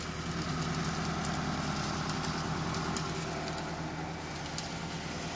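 Wood shaving machine running steadily while throwing out shavings: a constant motor hum with a whirring rush over it and a few light ticks.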